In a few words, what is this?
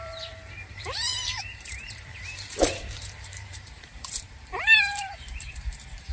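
kitten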